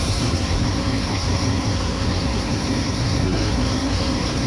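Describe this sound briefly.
1998 Giddings & Lewis 72-inch CNC vertical boring mill running under power: a steady machine hum with several constant tones.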